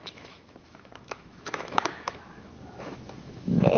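Clear plastic packaging crinkling as it is handled, with scattered sharp clicks and taps from a small metal light-mount bracket turned in the hands, most of them between one and two and a half seconds in.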